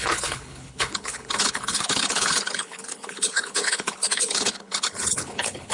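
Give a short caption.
Translucent blue glitter slime pressed flat and peeled off by fingers, giving an irregular run of quick sticky crackles and small pops.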